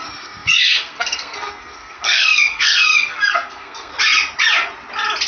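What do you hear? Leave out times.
Aviary parakeets squawking and chirping: many short, harsh calls overlapping with only brief gaps.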